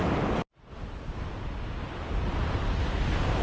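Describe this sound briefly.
Ocean surf breaking on a sandy beach.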